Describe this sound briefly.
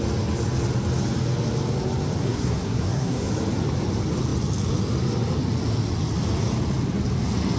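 A pack of demolition derby cars with their engines running and revving together in a dense, steady din.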